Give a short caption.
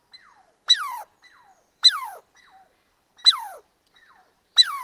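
Squirrel alarm calls.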